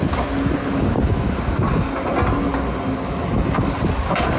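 Demolition machinery running steadily under a low rumble, with irregular crunches and clatters of debris breaking and falling, the loudest near the end.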